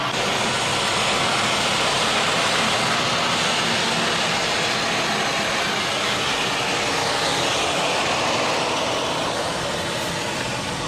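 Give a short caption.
Road and traffic noise heard from inside a car crawling in a highway jam, with a semi-trailer truck alongside.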